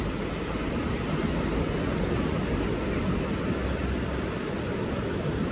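Ocean surf breaking on a sandy beach: a steady, unbroken rush of waves with a deep low rumble underneath.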